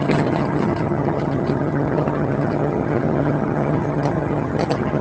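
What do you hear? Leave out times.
Open-air background noise with a steady low drone and a few faint clicks and knocks.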